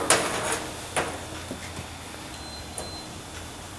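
A few light clicks and taps of glassware being handled during a drop-by-drop titration, the sharpest about a second in, over a faint steady hum.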